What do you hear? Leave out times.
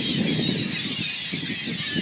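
A large flock of gulls calling all at once, a dense high-pitched chorus of squealing cries, the birds massed in a feeding frenzy over dumped bread.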